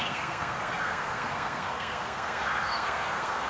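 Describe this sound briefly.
Small birds chirping in short, repeated calls over a steady outdoor hiss.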